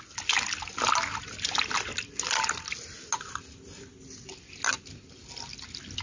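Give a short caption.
Water sloshing and dripping in a vessel, with irregular sharp splashes.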